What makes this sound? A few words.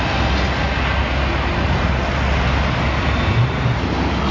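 traffic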